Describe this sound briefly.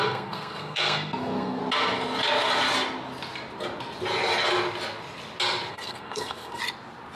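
Firewood knocking and scraping in the firebox of a steel wood-burning stove as pieces are pushed in and arranged: a run of sharp knocks with rasping scrapes between them, about a dozen in all.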